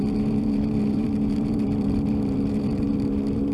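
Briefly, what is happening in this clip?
Steady drone of a car cruising along a highway, heard from inside the car: an even, unchanging hum.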